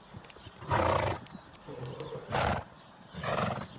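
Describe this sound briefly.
Grazing horses close by making five short, loud, breathy bursts, with faint birdsong behind.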